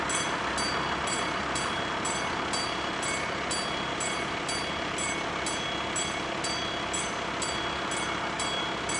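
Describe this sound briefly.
Electric level-crossing warning bells ringing steadily in an even repeating pattern while the crossing is active, over passing road traffic.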